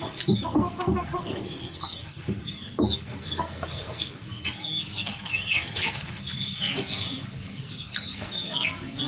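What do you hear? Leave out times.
Chickens clucking and chirping, with many short, high, falling chirps scattered throughout, and a few faint taps mixed in.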